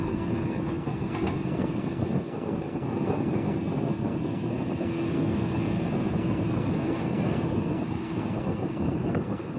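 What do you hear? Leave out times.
JCB 3DX backhoe loader's diesel engine running under working load as the backhoe arm digs and swings.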